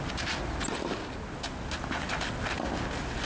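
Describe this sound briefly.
Tennis balls being struck by rackets and bouncing on the court during a rally.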